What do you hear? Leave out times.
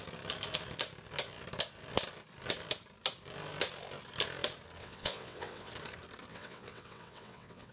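Two Beyblade Burst tops, Z Achilles and Archer Hercules, spinning on a plastic stadium floor with a steady whir, their layers striking each other in repeated sharp clicks.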